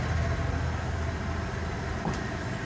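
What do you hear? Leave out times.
Supercharged four-cylinder engine of a 1997 Subaru Sambar Dias II kei van idling with a steady low hum.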